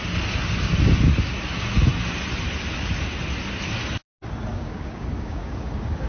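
Torrential rain pouring down in a thunderstorm, a loud steady rush with two deep low rumbles about a half and one and a half seconds in. After a brief break, a quieter steady wash of water and engine noise as cars drive through a flooded street.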